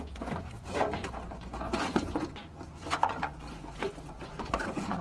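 Plastic interior trim of a car being pried loose and handled inside the cabin: an irregular run of clicks, knocks and rattles.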